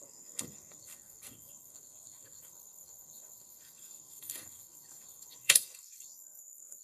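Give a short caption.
Rural outdoor ambience: a steady high-pitched insect drone with scattered bird chirps.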